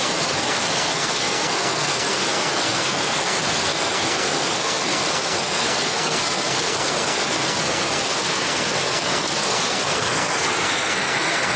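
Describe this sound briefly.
Steady rushing of flowing water, even and unbroken.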